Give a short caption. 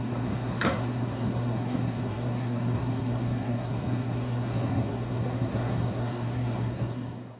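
Steady low mechanical hum of kitchen equipment.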